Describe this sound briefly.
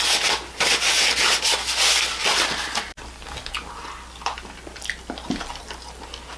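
Close-miked biting and chewing of White Castle French fries, with scattered small clicks and mouth sounds.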